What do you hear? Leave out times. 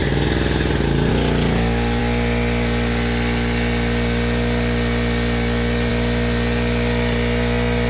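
Small two-stroke portable generator engine running steadily.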